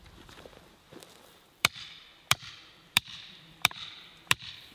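Hammer driving a metal grounding rod for an electric fence into the ground: five sharp ringing strikes, evenly spaced about two-thirds of a second apart.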